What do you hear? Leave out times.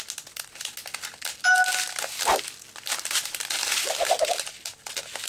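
Plastic zip-lock bags of diamond painting drills crinkling and rustling as they are handled.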